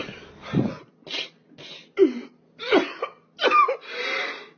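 A man sobbing in a string of short, gasping vocal bursts, some breaking into wavering wails.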